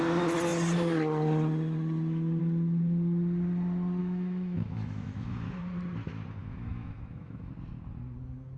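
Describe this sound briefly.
Ford Fiesta Rally2 car with a turbocharged 1.6-litre four-cylinder engine driving hard past at speed. Its engine note climbs with sharp crackles as it approaches, holds steady.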